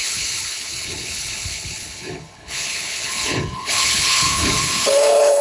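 Steam locomotive No. 218 hissing steam as it moves slowly, with a few low chuffs, then a short blast of its steam whistle, a chord of several tones, in the last second.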